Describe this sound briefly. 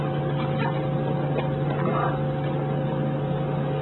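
Steady electrical hum made of a low drone and a few fixed higher tones.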